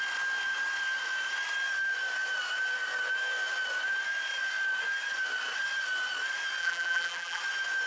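Electric variable-speed rotary buffer with a wool pad running against a car door, cutting clear coat that has been colour-sanded to 3000 grit: a steady high motor whine over the hiss of the pad on the paint, its pitch wavering slightly now and then.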